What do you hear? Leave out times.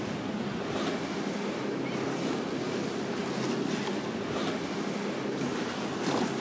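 Twin Yamaha 150 outboard motors running under the rush and splash of churning, rough water, with wind on the microphone.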